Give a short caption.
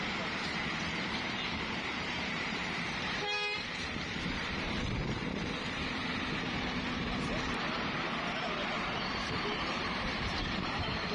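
Outdoor street ambience of a crowd talking among cars.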